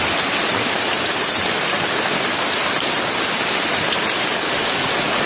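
Steady hiss of rain falling and dripping on forest leaves, with a few faint ticks of single drops.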